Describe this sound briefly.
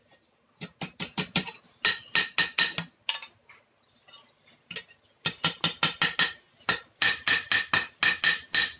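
Hand hammer striking the hooked steel blade of a rubber-tapping knife on a small steel anvil plate, shaping the blade.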